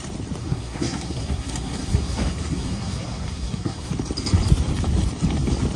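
Hooves of a mob of first-cross ewes walking and shuffling on grass: a dense, irregular patter of soft footfalls that grows louder about three and a half seconds in.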